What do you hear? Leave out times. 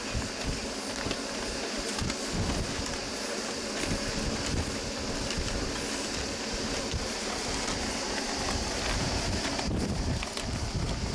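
Wind buffeting the camera microphone in irregular low gusts, over indistinct voices in the background.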